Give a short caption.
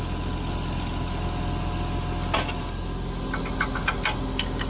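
Mini excavator engine idling steadily, with sharp metal clicks and clinks as the compactor's quick-connect pin and hydraulic hose couplings are fitted by hand.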